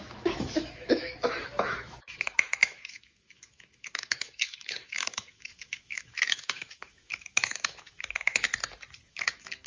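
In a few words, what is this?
dog, cat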